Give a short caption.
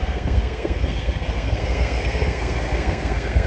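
Gleaner S77 combine running under load as it picks up a swath of oats.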